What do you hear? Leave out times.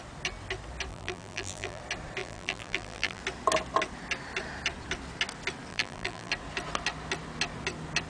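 Antique Black Forest cuckoo clock's movement ticking.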